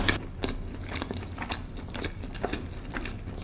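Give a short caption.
Close-miked chewing of a bite of boneless chicken tikka.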